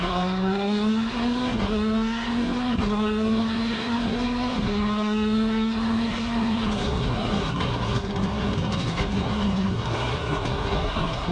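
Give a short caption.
Mini John Cooper Works WRC's 1.6-litre turbocharged four-cylinder engine at full rally pace, heard from inside the cabin. It revs up and drops back again and again through gear changes and corners.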